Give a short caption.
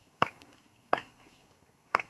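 Light footsteps and rustling on dry grass and dirt.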